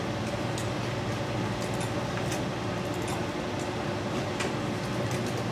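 Steady fan hum of room equipment, with a few faint clicks from a computer mouse scattered through.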